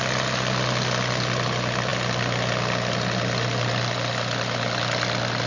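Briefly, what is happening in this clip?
P-51 Mustang's Merlin V-12 engine idling on the ground at close range.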